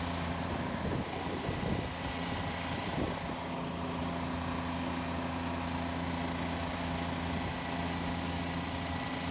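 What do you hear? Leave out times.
Kubota G5200 garden tractor's diesel engine running steadily while the tractor pushes snow with its front blade.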